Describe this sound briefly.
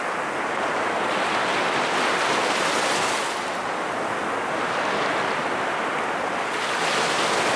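Black Sea surf breaking on a sandy beach.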